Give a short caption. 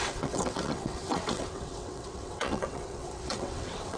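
Handle sections of a Parkside electric scarifier clicking and knocking together as the upper part of the handle is fitted on.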